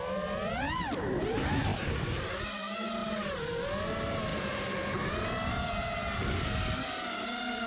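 Five-inch FPV racing quadcopter's Emax ECO II 2306 1700KV brushless motors and Gemfan Hurricane props whining, heard close up from the onboard camera. The pitch swoops up and down with the throttle and holds steadier for a few seconds in the middle.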